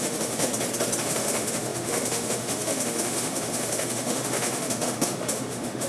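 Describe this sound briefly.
Wire whisk beating egg yolks in a stainless steel bowl set over a simmering bain-marie: a rapid, continuous clicking and scraping of wire on metal as the yolks cook and thicken for hollandaise.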